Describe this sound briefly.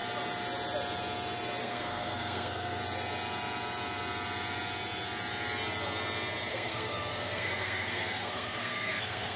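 Hoyun automatic CNC three-blade ceramic tile cutting machine running: a steady electric hum and buzz of its motors and cutting blades as tiles pass through under water spray.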